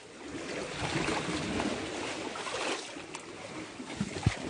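Sea water washing and surging against a rocky shore, swelling about a second in and easing off, with one sharp thump near the end.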